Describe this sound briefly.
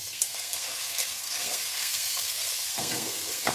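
Raw minced meat tipped into hot oil in a steel pot, sizzling.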